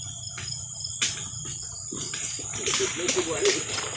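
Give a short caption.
A few sharp knocks of a harvesting chisel (dodos) chopping at the base of a low oil palm's fruit bunch, which is stuck in the fronds, over a steady chirring of insects.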